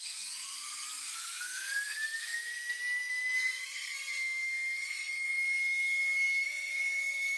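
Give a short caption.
Two-pole brushless motor driven by a Turnigy AquaStar 200A boat ESC, run up to full throttle with a rising whine, held at a steady high-pitched whine.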